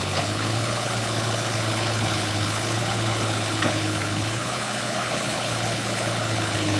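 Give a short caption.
Diesel engine of a Case backhoe loader running under work.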